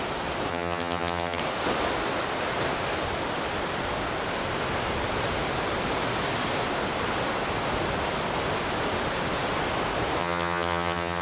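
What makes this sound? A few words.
running water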